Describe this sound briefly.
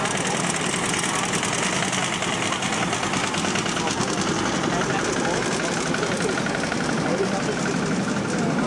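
Passengers' voices over the steady running noise of a miniature railway train carrying riders.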